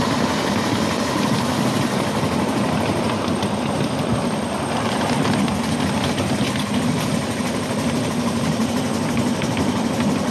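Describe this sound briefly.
Ride-on miniature live-steam train running steadily along its track, heard from a riding car: a continuous rumble with a dense clatter throughout.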